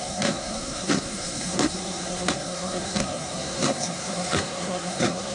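A squad drilling in unison, its sharp beats landing together about once every 0.7 seconds, over a steady electrical hum.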